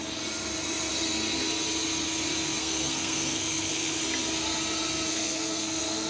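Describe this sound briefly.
Steady mechanical hum and whine of a powered-up Mazak Quick Turn Nexus 350M CNC lathe, with several held tones.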